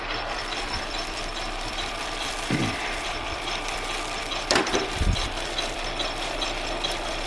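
Metal lathe switched on and running steadily, the chuck spinning a half-inch aluminium rod as a knurling tool is worked against it. There is a short knock with a low thump about four and a half seconds in.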